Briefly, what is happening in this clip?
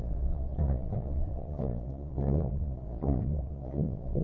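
Wind buffeting the microphone as a steady low rumble.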